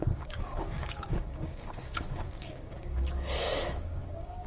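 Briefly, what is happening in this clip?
Close-miked chewing of egg curry and rice eaten by hand: a steady stream of small mouth clicks.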